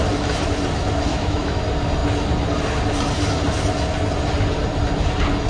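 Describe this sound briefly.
Steady machinery hum and rumble, with a few faint clicks.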